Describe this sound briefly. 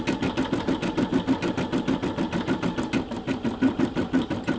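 Brother SE600 embroidery machine stitching out a design, its needle working in a rapid, even rhythm of stitches.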